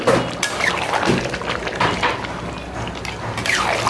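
Mutton curry being worked in a pot: irregular clinks and scrapes of a metal utensil against the pot, with wet sloshing of the spiced liquid.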